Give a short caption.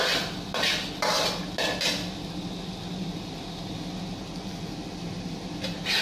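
Cooking utensil scraping and stirring against an aluminium wok in four runs of quick strokes, as fried ginger strips are stirred and scraped out of the pan.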